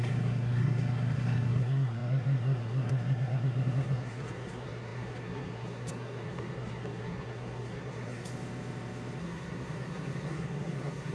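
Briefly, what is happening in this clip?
Microwave oven running with a steady low hum while heating hot peppers.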